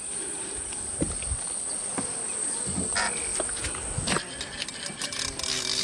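Steady high-pitched buzz of insects, with a few faint knocks and clicks from hands working fishing tackle and bait; the buzz stops about four seconds in.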